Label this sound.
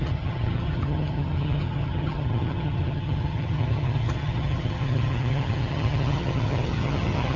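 truck engine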